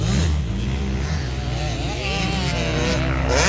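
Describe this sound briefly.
Small 65 cc two-stroke motocross bike engines revving up and down as the riders go around the dirt track, over a steady low engine drone.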